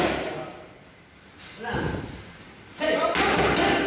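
Boxing gloves striking focus mitts in quick combinations. There is a loud flurry of thuds at the start, a lighter burst about two seconds in, and another dense flurry near the end.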